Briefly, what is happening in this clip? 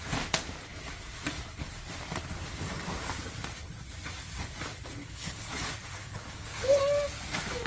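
Bubble wrap rustling and crinkling as it is handled and pulled open.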